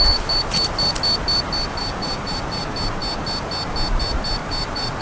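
Laser level receiver beeping rapidly, about four high-pitched beeps a second after a brief steady tone at the start. The receiver is being held against the beam of a Topcon rotating laser level, and the rapid beeping signals that it is not yet at the beam's height.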